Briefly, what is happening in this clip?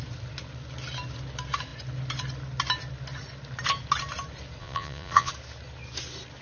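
Perforated steel skimmer stirring and scraping onions and capsicum in sauce around an iron kadai.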